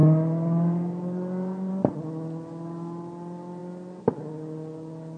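Rally car engine accelerating hard as the car drives away, its pitch rising steadily and fading with distance. Two sharp cracks cut through, about two seconds in and again about four seconds in.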